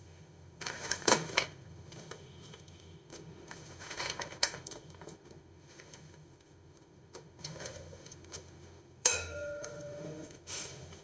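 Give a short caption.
Metal ladle stirring and scraping through thick sweet vermicelli in a metal cooking pot, with scattered knocks and clinks of metal on metal.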